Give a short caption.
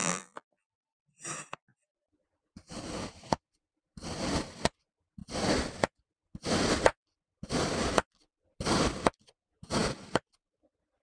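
Kinetic sand being cut with a blade.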